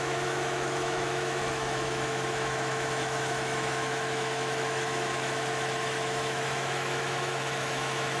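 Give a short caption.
Engine of an orange hydraulic grapple loader running steadily, with whining tones above it that drop out and come back as the boom and grapple work.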